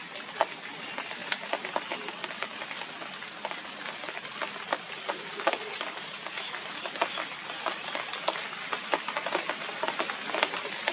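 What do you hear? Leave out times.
Steady patter of light rain on grass and leaves, full of faint ticks and growing a little louder.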